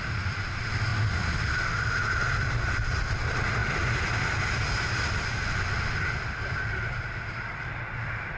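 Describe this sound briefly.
Steady wind rushing over the camera microphone of a parachutist descending under canopy.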